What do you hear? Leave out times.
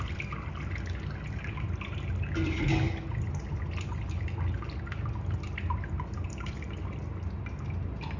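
Sauce pouring and draining through a stainless steel mesh strainer into a pot.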